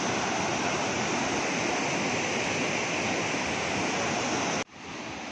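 River rapids rushing over boulders, a steady roar of white water. About four and a half seconds in it cuts abruptly to a quieter, fainter rush.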